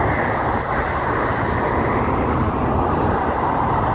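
Steady outdoor background rush with no distinct events.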